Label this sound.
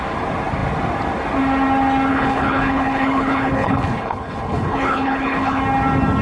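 train horn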